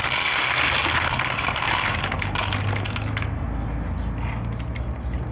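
A handful of dry popcorn kernels is poured and rattles into a plastic funnel, a dense patter of small hard clicks for about three and a half seconds. After that only a few scattered clicks remain.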